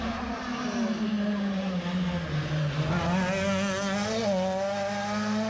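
Rally car engine passing at speed: its revs fall to a low point about two and a half seconds in, then climb again as it accelerates away.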